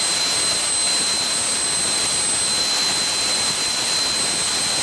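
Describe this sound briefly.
Homemade jet engine running at full throttle on a trailer test rig, at a 4:1 compressor pressure ratio.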